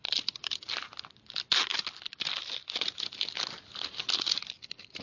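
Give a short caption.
Thin plastic shrink-wrap being peeled and torn off a plastic toy capsule ball.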